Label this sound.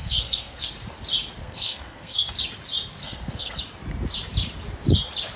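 bird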